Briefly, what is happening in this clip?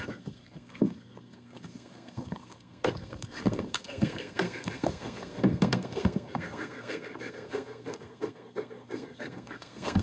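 A litter of three-week-old German Shepherd puppies whimpering.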